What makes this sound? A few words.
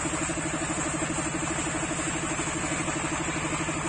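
machine drone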